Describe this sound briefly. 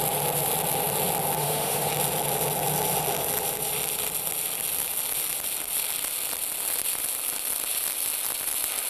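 Stick (SMAW) welding arc on steel pipe, crackling steadily as a 7018 rod is run at about 78 amps for the cap pass.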